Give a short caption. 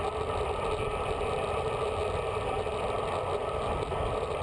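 Steady rush of wind and road noise on a handlebar-mounted GoPro while riding a road bike in a group at pace.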